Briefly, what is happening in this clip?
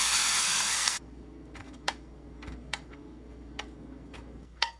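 Pork tenderloin pieces sizzling in a frying pan, turned with tongs.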